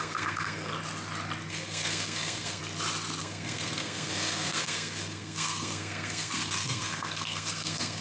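Aluminium hand meat grinder mincing boiled pork fat and potato: a continuous wet crackling and squishing as the mixture is forced through the cutting plate, with a few sharp clicks.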